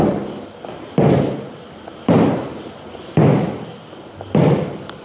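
Footsteps in 14 cm stiletto-heeled leather platform boots on a hard floor: five slow, evenly spaced heel strikes about a second apart, each with a short echo.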